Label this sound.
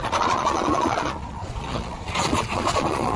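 rustling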